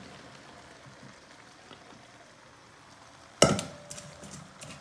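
Aluminium pot of tomato masala and freshly added chopped sponge gourd sizzling faintly. About three and a half seconds in comes one sharp knock, the loudest sound, followed by a few lighter clicks.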